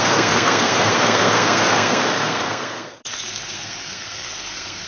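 Steady rush of a flowing stream that fades out about two to three seconds in. A quieter background with faint high chirps follows.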